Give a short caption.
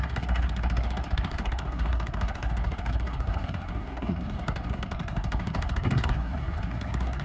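Diesel tractor engines of a New Holland 3630 and a Sonalika 750 running hard under heavy load in a tug-of-war.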